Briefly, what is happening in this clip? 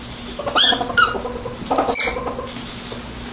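Ferrets mating.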